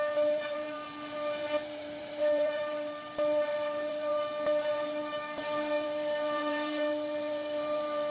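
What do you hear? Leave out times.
CNC router spindle running with a steady pitched whine as its bit carves a relief pattern into a wooden panel. The loudness dips and rises a few times, with a few faint ticks.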